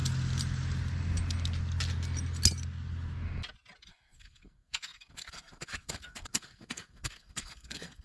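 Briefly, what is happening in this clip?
Metal clinks and scrapes of a hand flaring tool as its yoke and cone are fitted onto the clamping bar and screwed down to flare copper tubing.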